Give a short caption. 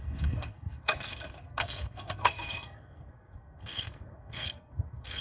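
Socket ratchet clicking as it is swung back and forth on a connecting-rod cap nut.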